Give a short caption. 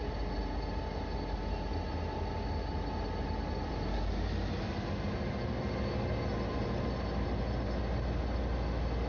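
Two diesel locomotives double-heading a passenger train, their engines rumbling as they pull slowly past.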